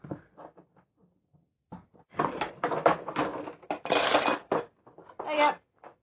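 Pens clattering and rattling as they are put into a hard plastic case: a few light clicks at first, then a dense rattle for a couple of seconds.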